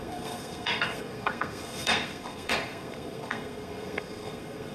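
Metal serving spoon scraping and clinking in a ceramic baking dish while scooping out baked macaroni and cheese with a crisp panko crust: about seven sharp clinks, the loudest about two seconds in.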